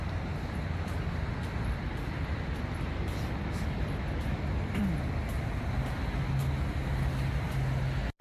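Steady rumble of road traffic, with one vehicle's engine hum coming up in the last couple of seconds before the sound cuts off abruptly.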